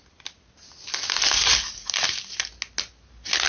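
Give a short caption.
Clear plastic sachets of diamond painting drills crinkling as they are handled, in several irregular bursts with brief silent gaps between them.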